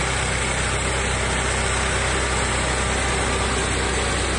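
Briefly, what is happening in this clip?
Small crawler wheat harvester running steadily while harvesting, its engine humming together with the cutter and threshing and winnowing machinery.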